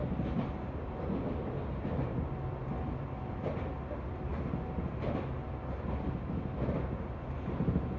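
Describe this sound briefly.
Tobu 10000-series electric train (field-chopper control, DC compound-wound motors) running, heard from inside the motor car: a steady rumble with repeated rail-joint clicks.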